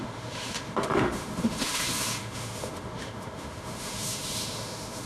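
Handling noise as a MacBook Pro is lifted out of its cardboard box tray: a few knocks and clicks, the sharpest about a second in, then a short stretch of rubbing and sliding against the packaging.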